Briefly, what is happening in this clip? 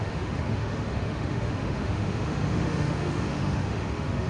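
Steady rumble of motor vehicles, the noise of idling buses and road traffic, holding at an even level throughout.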